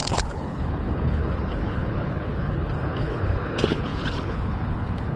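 Small metal clicks of pliers working the hook and lure free from a bream's mouth, then one short splash about three and a half seconds in as the released fish hits the water. Under both is a steady low rumble.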